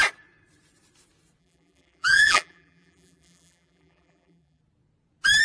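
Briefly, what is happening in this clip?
Female muntjac (kijang) barking.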